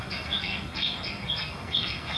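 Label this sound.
bird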